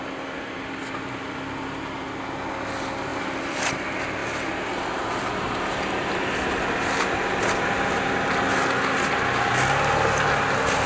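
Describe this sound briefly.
Dacia Duster 4x4 driving over rough ground.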